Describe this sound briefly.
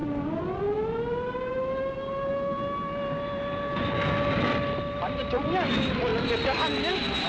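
Air-raid siren wailing.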